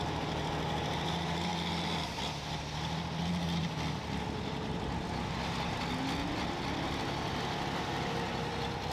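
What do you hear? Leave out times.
Pulling-tractor engines running at full power. First a John Deere 4450 runs at a steady pitch.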